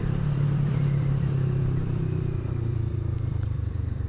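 CFMoto 400NK's parallel-twin engine running steadily as the motorcycle rides along. Its note drops a little in pitch about halfway through, then holds steady.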